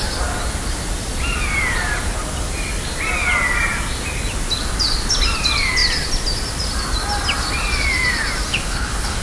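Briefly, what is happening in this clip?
Woodland birdsong.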